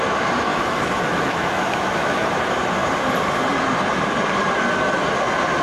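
Steady, even hall noise, a dense hiss and rumble with a faint high hum running through it and nothing standing out.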